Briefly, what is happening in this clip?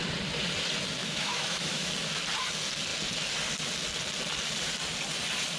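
Scrambled eggs and hot dog pieces sizzling in a hot nonstick frying pan, stirred with a silicone spatula that scrapes the pan now and then.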